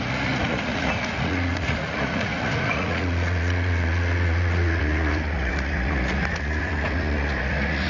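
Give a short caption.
A 4x4 pickup truck's engine working up a steep rocky dirt slope, revving up and down as it climbs, growing louder as the truck draws near.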